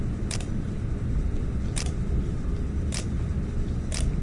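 Computer mouse clicking four times, about a second apart, over a steady low background hum.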